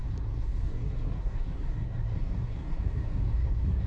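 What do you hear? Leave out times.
2007 Toyota FJ Cruiser's 4.0-litre V6 engine and tyres on a dirt and gravel track, heard from inside the cab while driving.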